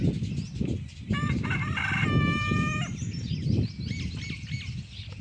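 A rooster crowing once, a long held call starting a little under one and a half seconds in and lasting about a second and a half, followed by small birds chirping, over a low rumble of wind on the microphone.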